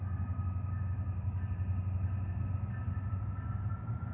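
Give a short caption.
Diesel locomotives of an approaching freight train rumbling steadily.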